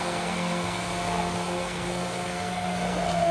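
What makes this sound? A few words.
immersion blender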